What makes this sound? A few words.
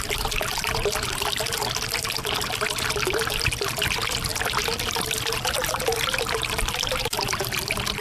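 water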